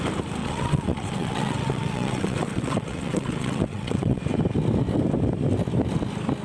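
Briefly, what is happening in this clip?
Motorcycle engine running steadily under way, with irregular knocks and rattles from riding over a rough, stony road.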